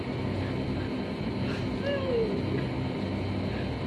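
Steady low hum, with one brief faint falling cry about two seconds in.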